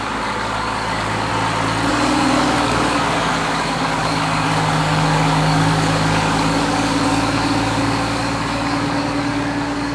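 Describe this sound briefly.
LMTV military truck's diesel engine heard from outside as the truck drives past.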